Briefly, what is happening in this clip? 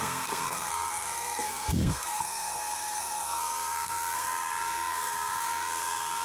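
Small DC motor of a homemade cardboard-box grinder running steadily with its grinding disc spinning free, a whine made of several even tones.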